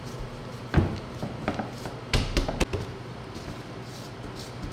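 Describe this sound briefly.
Café work sounds: scattered knocks, taps and clatter of cups and coffee equipment.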